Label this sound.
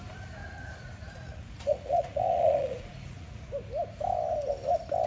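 dove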